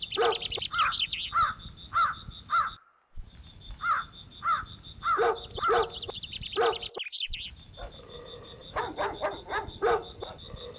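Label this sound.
crow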